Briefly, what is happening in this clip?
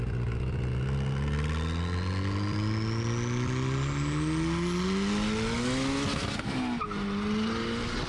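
Car engine accelerating hard in one gear.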